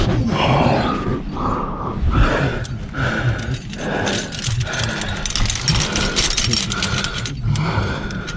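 Metal climbing gear on a harness, carabiners and protection clinking and jangling against each other as the climber moves, thickest in a busy run of clinks in the second half.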